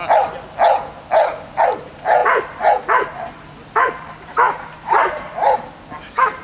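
Police dog barking repeatedly at a decoy in a bite suit, about two sharp barks a second, with a short pause about halfway through.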